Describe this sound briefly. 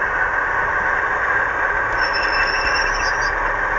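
Model Class 37 diesel locomotives' DCC sound decoders playing a steady engine thrash through their small on-board speakers while the pair moves along the track.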